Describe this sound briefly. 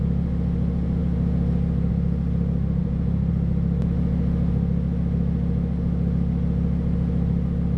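Audi R8 V10 plus's 5.2-litre V10 idling steadily through its valved Capristo exhaust.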